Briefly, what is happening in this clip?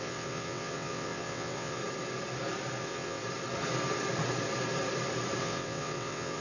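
Steady hiss of steam from a standing steam locomotive, ex-Pennsylvania Railroad 643, with a few steady tones under it. It steps louder or softer a few times.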